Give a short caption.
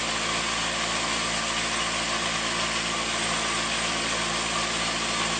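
Juki DDL-8700 industrial lockstitch sewing machine running at a steady speed to wind a bobbin: an even motor hum with a whirring hiss from the belt, handwheel and bobbin winder.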